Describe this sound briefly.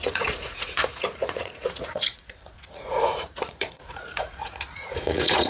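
Close-miked eating sounds: several loud slurps of cold buckwheat noodles and their broth from a bowl held to the mouth, with wet chewing between them.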